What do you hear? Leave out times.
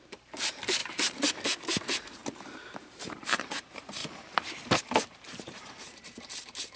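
Trigger spray bottle of cover-scent spray pumped rapidly over camouflage clothing.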